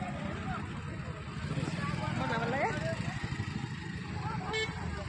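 Several voices talking and calling out over one another at a roadside, over a steady low rumble. A brief high beep comes near the end.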